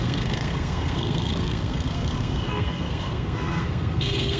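Busy street traffic: engines running in a steady low rumble, with a vehicle horn sounding briefly near the end.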